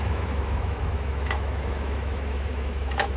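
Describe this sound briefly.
A box full of honeybees humming steadily as they are tipped into a hive, with about nine sharp clicks scattered through the hum.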